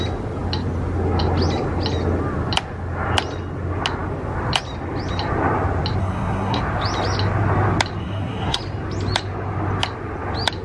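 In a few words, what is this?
practice pad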